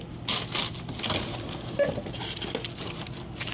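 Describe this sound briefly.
Rustling and crinkling handling noise from a phone held in the hand as a camera, with scattered irregular clicks and knocks as fingers shift on it.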